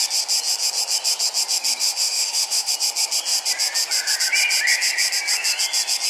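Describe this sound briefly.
A steady, high-pitched, rapidly pulsing trill of insects such as crickets.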